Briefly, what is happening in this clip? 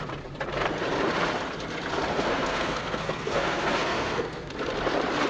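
Inside the cabin of a Nissan Juke on General Grabber AT2 all-terrain tyres driving fast over a rough field track: a loud rumble and rattle of tyres and suspension over bumpy ground, with the engine running steadily underneath.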